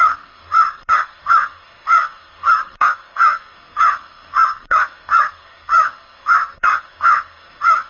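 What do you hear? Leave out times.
A partridge (teetar) calling over and over.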